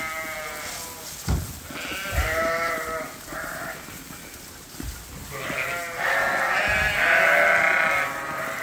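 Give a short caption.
Dorset sheep and lambs bleating over and over at a hay feeder, many short calls overlapping throughout, with a few dull low knocks in between.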